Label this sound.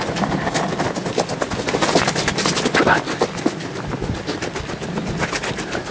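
footsteps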